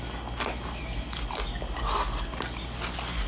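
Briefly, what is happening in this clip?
Biting and chewing a crisp fried-corn tostada topped with shredded beef, with sharp crunches scattered through.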